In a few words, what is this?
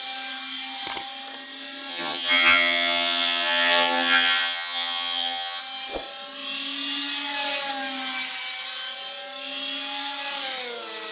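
RC plane motor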